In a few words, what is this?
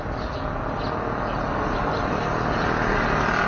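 road traffic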